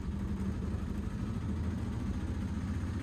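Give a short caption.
Tuk-tuk (auto-rickshaw) engine running steadily as it drives, heard from inside the passenger cab.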